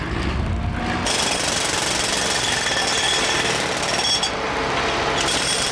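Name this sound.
jackhammer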